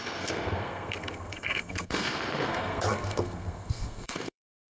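A shotgun fires once right at the start. It is followed by about four seconds of rustling handling noise with sharp clicks and knocks from the gun-mounted camera, which then cuts out suddenly into silence.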